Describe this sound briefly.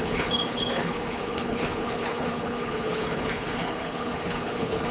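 KiHa 40 diesel railcar running along the line, heard from inside the cab: a steady engine hum with irregular clicks and knocks from the wheels on the track.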